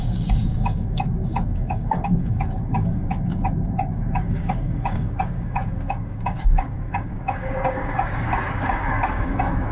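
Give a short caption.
Car turn-signal indicator ticking at an even tick-tock while waiting to turn right.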